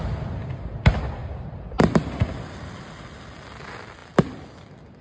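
Aerial firework shells bursting overhead in a finale: about nine sharp booms at irregular intervals, the first the loudest, with a low rumble rolling on between them.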